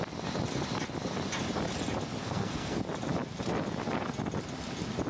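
Wind buffeting the microphone in the open back of a moving fire truck, with the truck's engine and road noise underneath.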